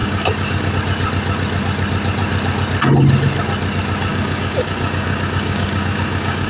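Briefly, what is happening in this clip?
Oil palm fresh fruit bunches thudding as they are tossed up into a lorry's loaded wooden bed.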